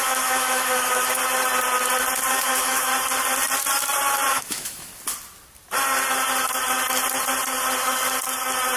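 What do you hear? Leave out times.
Champion 3500 lb electric ATV winch running under heavy load on a double-line pull, a steady whine.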